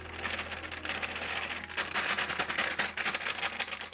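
Dextrose brewing sugar pouring out of a plastic bag into a stainless steel pot, with the bag crinkling: a rapid crackly ticking hiss that gets busier about two seconds in.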